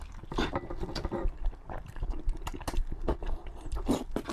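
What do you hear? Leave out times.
Close-miked eating sounds: wet chewing, lip smacking and slurping of chicken head and enoki mushrooms in spicy chili sauce, with a few louder slurping surges now and then.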